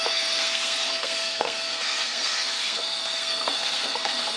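Vacuum cleaner running steadily with a constant whine, its hose sucking dirt out of a car's air filter box, with a few light knocks.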